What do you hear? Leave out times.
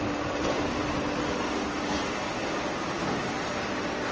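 Steady machine-shop noise from a CNC turning lathe running.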